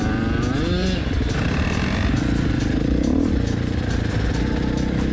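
Dirt bike engines running, heard from on the rider's own bike. The engine pitch rises as the throttle opens about half a second in, and again near three and a half seconds in.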